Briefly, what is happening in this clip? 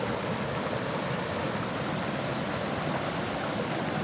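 Mountain stream rushing over and around boulders, a steady loud rush of water with no pauses.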